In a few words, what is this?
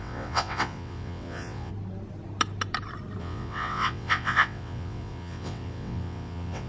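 plastic toy pieces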